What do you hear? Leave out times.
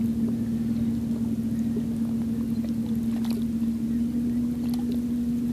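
Motorboat engine droning steadily.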